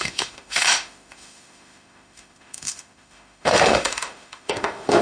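Sharp knocks and clatter of a cordless tool and its packaging being handled and set down during unboxing. There is one crisp knock about half a second in, then a denser bout of knocking and rustling near the end.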